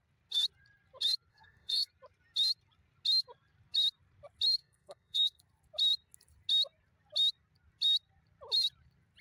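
Grey francolin calling: a steady series of short, sharp, high notes, about three every two seconds.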